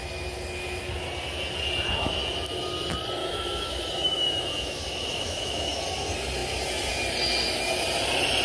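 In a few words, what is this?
floor sander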